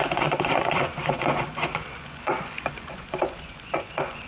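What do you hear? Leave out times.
Screwdriver backing out the mounting screws of a duplex electrical receptacle: a run of small, irregular clicks and scrapes of metal on metal, with a few sharper ticks now and then.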